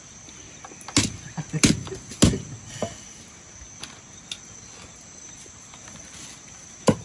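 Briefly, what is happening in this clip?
A large knife chopping ginger root on a wooden stump block.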